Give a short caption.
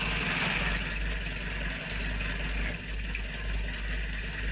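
Early four-cylinder Tatra Type T open car's engine running as it drives, under a steady hum from the old film soundtrack.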